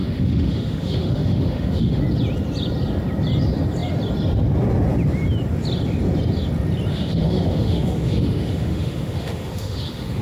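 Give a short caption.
Birds chirping over and over, high and short, above a low, gusting rumble of wind on the microphone.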